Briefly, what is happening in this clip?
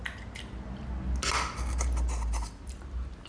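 Cutlery clinking against a dish as someone eats: several sharp clinks and knocks.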